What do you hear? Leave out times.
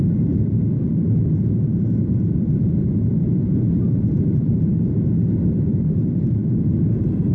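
Steady roar of a Boeing 737-800's CFM56 jet engines and rushing airflow, heard inside the passenger cabin in flight.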